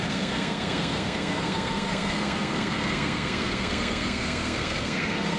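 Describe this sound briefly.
Small single-cylinder engine of a quarter midget race car running at a steady speed, heard onboard from the car itself, with other cars' engines close alongside.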